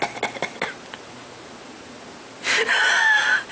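A woman's breathy laughter tails off, then after a quiet pause comes a high-pitched squeal of fright, about a second long and falling in pitch.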